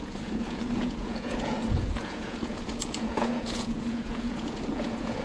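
Santa Cruz Hightower LT mountain bike rolling down a dirt singletrack: steady tyre and trail noise with a steady buzz that sets in about half a second in, and a few knocks and clicks from the bike over bumps.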